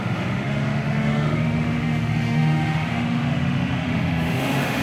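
Engines of enduro stock cars racing around a short oval, a steady blend of engine drone whose pitch drifts as the cars pass and accelerate.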